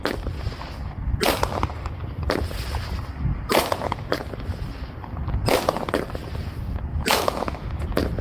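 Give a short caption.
Brothers Pyrotechnics 'Magic Carpet' 200-gram consumer firework cake firing.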